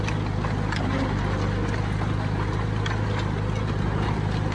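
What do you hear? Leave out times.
Heavy earthmoving machine's engine running steadily, with occasional clanks.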